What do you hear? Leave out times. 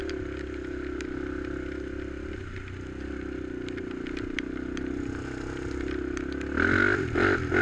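ATV engine running as it drives along a trail.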